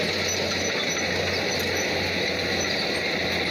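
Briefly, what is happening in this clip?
Crawler bulldozer working: its diesel engine running steadily while the steel tracks clank and squeal, with scattered metallic clicks.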